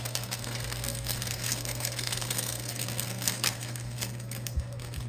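Small clear plastic bag crinkling as fingers open and handle it: a dense, irregular run of sharp crackles.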